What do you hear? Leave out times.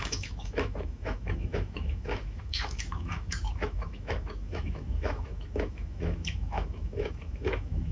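Close-miked chewing of a mouthful of stir-fried asparagus: many small wet mouth clicks throughout.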